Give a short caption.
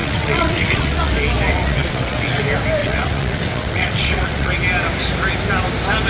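A steady low rumble runs throughout, with people talking over it in the background.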